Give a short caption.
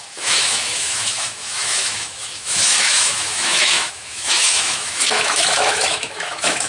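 Wet floor cloth being rinsed and wrung out over a bucket.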